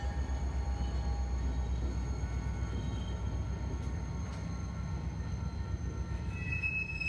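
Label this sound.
freight train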